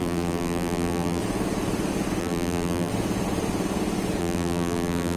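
A machine running steadily, giving a constant low drone.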